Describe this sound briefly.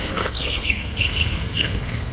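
Bracco Italiano puppies squeaking in short high-pitched calls, among scattered clicks and scuffles of movement.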